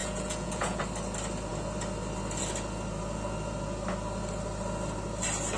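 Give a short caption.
JCB 3DX Eco backhoe loader's diesel engine running steadily with a held hydraulic whine as it works.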